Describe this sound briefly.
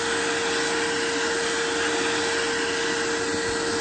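Steady whir of a small electric blower motor with a constant hum.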